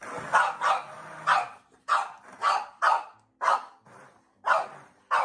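A dog barking repeatedly, about ten sharp, loud barks in quick succession.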